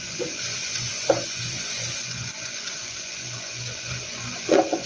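Minced garlic sizzling in hot oil in a frying pan, a steady hiss, with a few knocks and scrapes of a wooden spoon against the pan, the loudest near the end.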